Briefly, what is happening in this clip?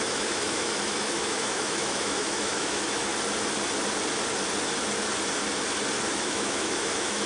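Multi-blade granite block cutter's large circular saw blade cutting through a granite block under a water spray.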